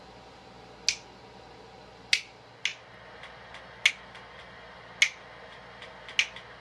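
Finger snapping in a steady rhythm: about seven sharp snaps, roughly one every second and a bit, with one quick extra snap about two and a half seconds in.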